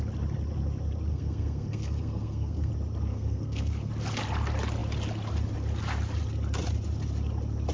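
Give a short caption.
Boat motor running steadily at low speed, a constant low hum, while the trotline is worked alongside.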